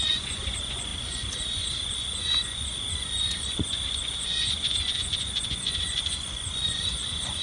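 Night insect chorus: crickets trilling in one unbroken high note, with a fainter, higher pulsing trill behind it.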